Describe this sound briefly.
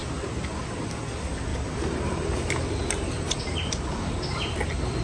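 Chewing and crunching of roast pork belly with crispy skin, with frequent sharp crackles. Small birds chirp now and then in the background.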